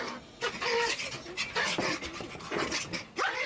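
Two dogs play-wrestling: heavy breathing mixed with short, bending vocal noises and quick scuffles of paws and bodies on an upholstered armchair.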